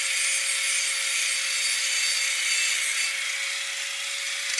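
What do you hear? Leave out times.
Electric angle grinder grinding the edge of a steel lawn mower blade, with a steady whine over the hiss of the disc on the metal.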